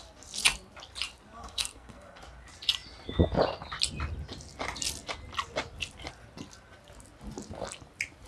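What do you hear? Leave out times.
Close-miked eating sounds of a man biting and chewing potato pakoras and hand-mixed rice and dal, with many irregular sharp mouth clicks.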